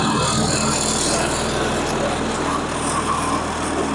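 1949 Case D tractor's four-cylinder engine running with the throttle opened, pulling the tractor along in third gear. It is loudest at first and eases to a steady note about a second in.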